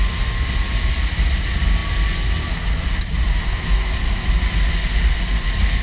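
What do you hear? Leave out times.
Kart engine running hard, its pitch slowly rising and falling again and again as the kart accelerates and backs off, over a loud steady low rumble.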